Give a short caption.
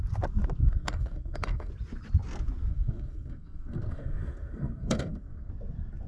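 Fishing tackle being handled: a few sharp plastic clicks as a lure is taken from a tackle box and tied onto the line, over a steady low rumble.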